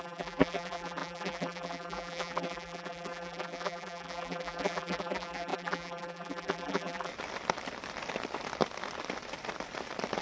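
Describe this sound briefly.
Heavy rain falling in a downpour, a dense patter of countless drops.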